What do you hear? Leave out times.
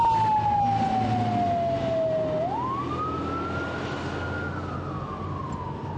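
Fire engine siren sounding a slow wail.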